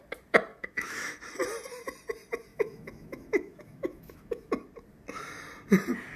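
A woman crying with her face in her hands, in short, irregular catching sobs and breaths, with a brief voiced whimper near the end.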